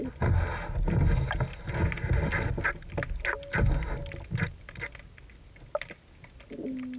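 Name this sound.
thumps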